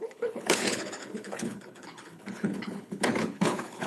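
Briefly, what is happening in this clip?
Refrigerator's plastic drip tray knocking, clicking and scraping against the wire shelves as it is fitted into place by hand, in irregular knocks with a few louder scrapes.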